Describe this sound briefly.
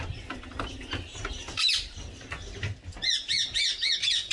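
Indian ringneck parakeet squawking and chirping in short harsh calls, with some wing flapping.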